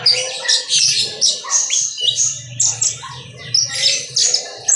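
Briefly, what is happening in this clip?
Caged sunbird singing a fast, unbroken stream of high, sharp chirps and twittering trills.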